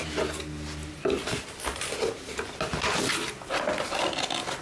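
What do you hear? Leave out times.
A cardboard shipping box being opened by hand: packing tape tearing and peeling off.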